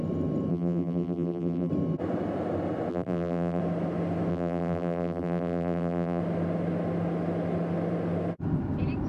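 Steady airliner cabin noise: the drone of the jet engines and rushing airflow heard from inside the cabin, with a low steady hum under it. The sound changes abruptly twice early on and drops out briefly near the end, where the clips are cut together.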